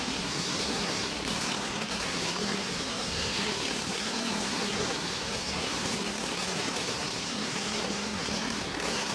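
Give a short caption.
Go-kart's Briggs & Stratton small engine running steadily at high revs as the kart circles the vertical wooden wall of the drome.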